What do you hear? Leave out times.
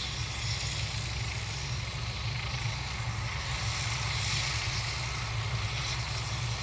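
Low engine rumble of heavy machinery.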